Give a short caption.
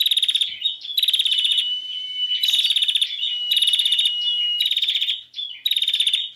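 Bird-lure recording of prenjak lumut calls, very loud.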